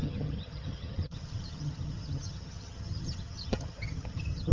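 Wind rumbling on the microphone, with birds chirping and a couple of sharp tennis-ball pops from racket hits or bounces, the clearest a little before four seconds in.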